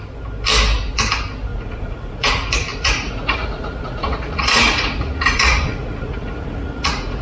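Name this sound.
bolts and nuts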